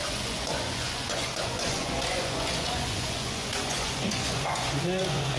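Chicken karahi sizzling in a metal karahi wok as a long metal spatula stirs it, with sharp scrapes and clinks of metal on the pan every second or so.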